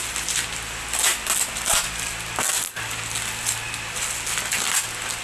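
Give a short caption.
Fingers picking and scratching at the taped edge of a cardboard courier box and its plastic pouch, feeling for the opening flap.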